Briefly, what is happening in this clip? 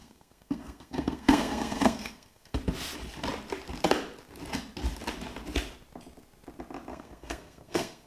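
A cardboard shipping box being opened and rummaged by hand: cardboard flaps and packing material rustling and crinkling, with scrapes and scattered light knocks.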